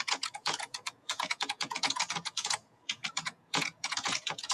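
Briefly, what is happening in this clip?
Typing on a computer keyboard.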